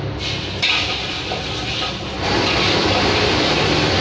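Oil sizzling in a hot wok as liquid is poured in and the pan is worked. The hiss starts about half a second in and grows louder and fuller about two seconds later.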